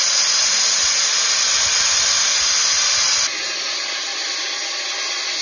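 Air hissing steadily out of a pickup truck tire's valve stem as the tire is aired down for a steep, rough track. About three seconds in it drops to a quieter hiss.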